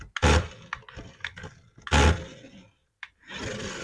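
Remote-control toy police pickup running on a tabletop, with two loud, short bursts of noise about a second and a half apart and fainter irregular noise in between.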